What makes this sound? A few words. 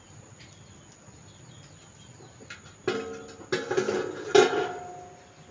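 chicken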